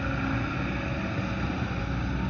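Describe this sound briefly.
Kobelco SK200 hydraulic excavator's diesel engine running steadily under working load as the machine digs and swings, a continuous drone with a higher tone that comes and goes several times as the boom and bucket move.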